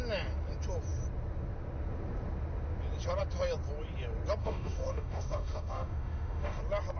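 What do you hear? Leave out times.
Car driving, heard from inside the cabin: a loud, steady low rumble of road and engine noise with a man's voice talking over it.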